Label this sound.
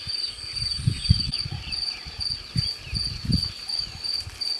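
cricket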